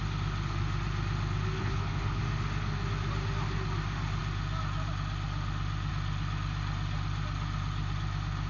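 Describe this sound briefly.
Heavy construction-machine diesel engine running steadily at a constant low speed, a deep even drone with no revving.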